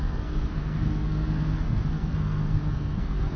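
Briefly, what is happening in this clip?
Car engine and road noise heard from inside the cabin while driving. The engine note shifts up and down in steps.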